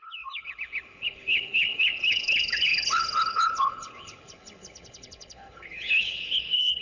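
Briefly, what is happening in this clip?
Chicks peeping loudly.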